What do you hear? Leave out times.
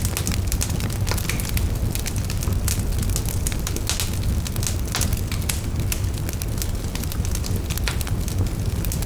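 Wood fire crackling: irregular sharp pops and snaps over a steady low background.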